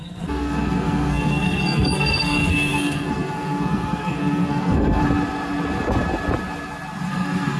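Electric rickshaw on the move: a steady rumble of the ride with thin, steady whining tones over it and a few short knocks from bumps in the road.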